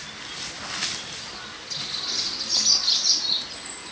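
Songbird singing a high, rapid warbling phrase from about two seconds in, over faint steady outdoor background noise.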